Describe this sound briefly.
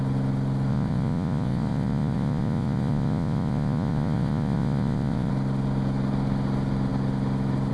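Cirrus SR22's six-cylinder Continental IO-550 engine and three-blade propeller running at climb power, heard inside the cockpit as a steady, unchanging low hum.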